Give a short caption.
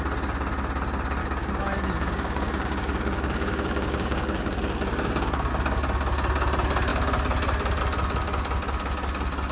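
Farmtrac 60 PowerMaxx tractor's three-cylinder diesel engine idling steadily just after starting.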